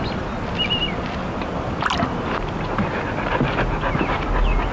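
A dog, an American Bulldog–Boxer mix, gives a short falling whine about two seconds in, over faint outdoor ambience with a few bird chirps.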